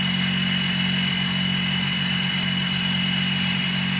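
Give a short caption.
Suzuki DS80's single-cylinder two-stroke engine on a dynamometer.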